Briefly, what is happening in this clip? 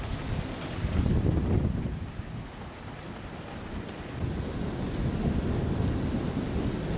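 Heavy thunderstorm rain falling steadily on a road.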